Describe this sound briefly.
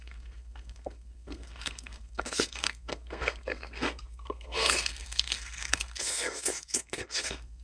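Close-miked eating sounds: crunching bites into sauced fried chicken and chewing, with black bean noodles eaten from chopsticks, coming in irregular clusters with short pauses.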